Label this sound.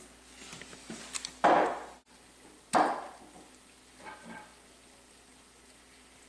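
table knocks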